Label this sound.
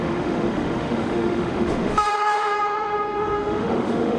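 subway train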